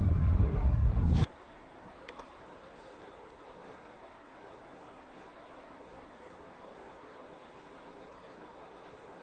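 Wind buffeting the microphone over rushing creek water, cutting off abruptly just under one and a half seconds in. After that, a faint, steady wash of flowing stream water.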